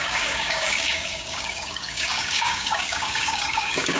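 Bone broth pouring from a stainless steel pot through a nylon mesh strainer into a glass bowl, a steady trickle of liquid. A few light clicks come through, and there is a sharper knock about four seconds in.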